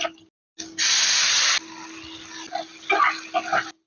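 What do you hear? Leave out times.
Hot oil sizzling in a nonstick frying pan as peeled quail eggs fry.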